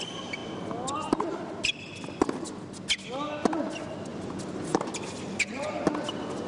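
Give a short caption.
Tennis rally on a hard court: a steady run of racquet strikes and ball bounces.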